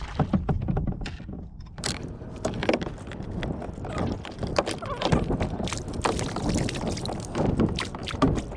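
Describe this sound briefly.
Water splashing and knocking beside a kayak as a walleye is brought alongside and scooped into a rubber-mesh landing net.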